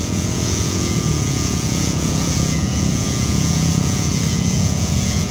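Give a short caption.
A steady engine hum with a constant high hiss over it.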